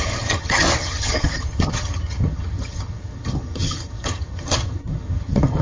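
Trading cards and their packaging handled close to the microphone: a scatter of light clicks and rustles, with a louder burst about a second in.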